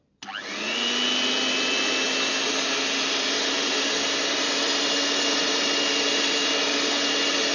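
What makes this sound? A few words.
hand mixer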